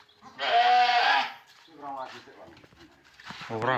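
Boer goat bleating once, a loud call about a second long that starts about half a second in.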